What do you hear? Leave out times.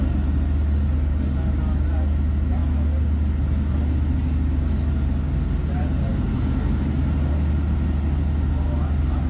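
Party boat's engine droning steadily inside the galley cabin, a loud low hum under faint background chatter.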